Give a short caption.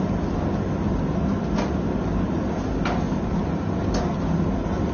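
A gobi paratha cooking on an iron tawa over a lit gas burner, a steady hiss with a low hum under it. Five faint clicks come at intervals as a wooden presser presses the paratha against the pan.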